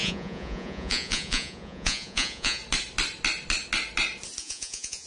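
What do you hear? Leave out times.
Electric angle grinder running and cutting through a thin steel rod.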